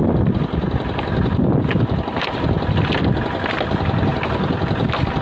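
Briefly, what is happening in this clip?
Wind buffeting the microphone in a loud, uneven low rumble, with scattered light clicks and knocks.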